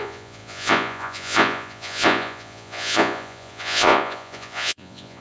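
Chef's knife slicing peeled raw potatoes into rounds on a plastic cutting board: six sharp knocks of the blade through the potato onto the board, roughly one a second.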